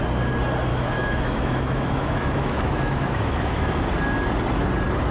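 Steady highway traffic noise: engines of slow, backed-up cars and trucks running, with a low engine hum beneath.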